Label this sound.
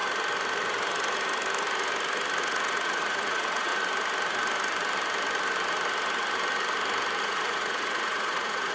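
drone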